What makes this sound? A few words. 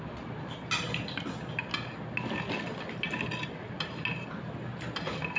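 spoon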